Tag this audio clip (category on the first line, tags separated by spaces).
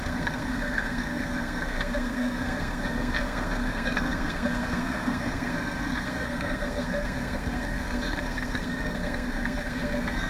Soundscapes > Nature
natural-soundscape raspberry-pi sound-installation